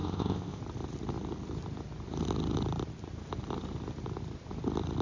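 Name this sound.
cat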